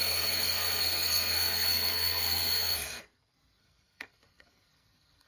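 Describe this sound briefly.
Electric 1/10-scale RC car's brushless motor held at full throttle, spinning the front wheels in place in a smoky burnout.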